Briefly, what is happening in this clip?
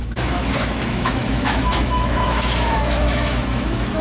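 Low steady hum.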